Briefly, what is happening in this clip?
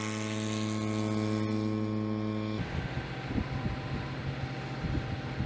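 RQ-7 Shadow unmanned aircraft flying low past.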